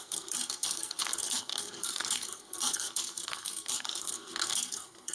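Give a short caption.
Steel balls of a wooden marble machine rolling along and dropping onto brass-rod tracks: a constant, irregular stream of metallic clicks and clinks.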